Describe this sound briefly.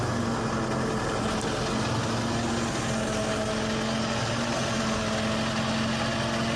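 Ford F550's 7.3-litre V8 diesel engine idling steadily.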